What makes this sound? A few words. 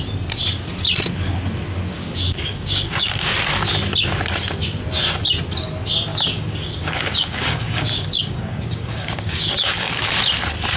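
bird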